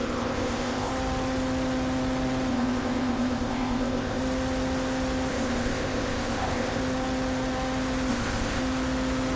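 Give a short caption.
Radio-controlled model airplane's motor and propeller heard from a camera on the plane, with wind rush over the microphone.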